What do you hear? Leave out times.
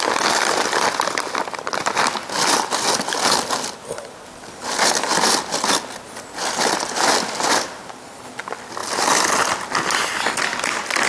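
Plastic snack bag crinkling and crackling as it is squeezed and handled close to the microphone. The sound comes in bursts, with two short pauses.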